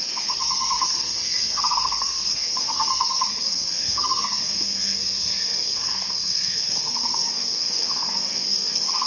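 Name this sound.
barbet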